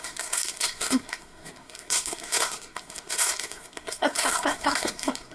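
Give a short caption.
Shiny foil wrapper of a Topps Allen & Ginter Chrome trading card pack being torn open and crumpled by hand, a run of crackly crinkling.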